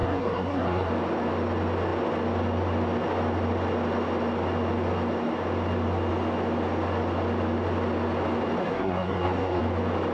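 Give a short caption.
MBTA push-pull commuter train moving slowly past, pushed by an EMD/MPI F40PH-3C diesel locomotive. Its engine gives a loud, steady drone with a deep hum that does not change.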